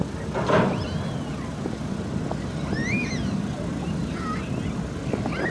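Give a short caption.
Low, steady engine rumble of vehicles driving off a car ferry's ramp.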